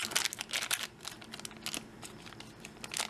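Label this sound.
plastic wrapper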